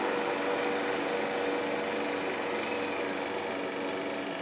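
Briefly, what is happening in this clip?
Steady high-pitched pulsing trill of insects, coming and going, over a low steady hum with several tones.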